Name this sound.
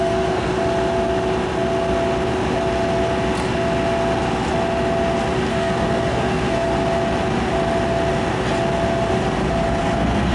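diesel locomotive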